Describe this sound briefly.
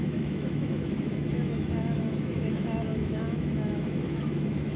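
Steady low drone of a Boeing 737's jet engines at taxi power, heard inside the passenger cabin as the airliner rolls along the taxiway after landing, with faint cabin voices in the background.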